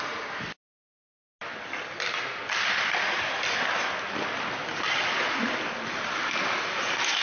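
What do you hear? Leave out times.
Ice hockey game ambience in a rink: a steady wash of crowd and rink noise with a few sharp knocks of sticks or puck.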